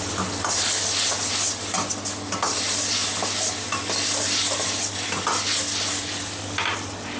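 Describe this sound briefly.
Chicken pieces sizzling in onion-and-gravy masala in a steel wok while a steel ladle stirs and scrapes the pan.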